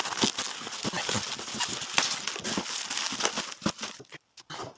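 Plastic packaging bag crinkling and rustling as it is handled and opened, a dense run of small crackles that thins out about four seconds in.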